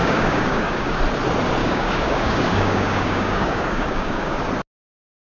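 Heavy rain pouring down on leafy plants as a steady, dense hiss, which cuts off abruptly to silence near the end.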